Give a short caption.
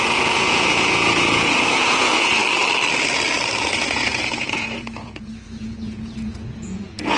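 Reciprocating saw (Sawzall) with a 12-inch demolition blade, cutting through a thick tree root in the soil.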